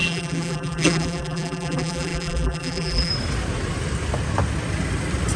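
Street traffic: a steady low rumble of vehicle engines, with one sharp knock about half a second in.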